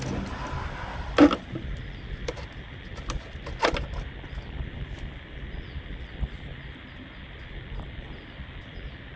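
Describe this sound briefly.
Handling noise as the gearbox is worked loose from an RC truck's chassis: scattered clicks and knocks of small parts.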